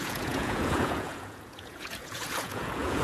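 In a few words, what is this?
sea waves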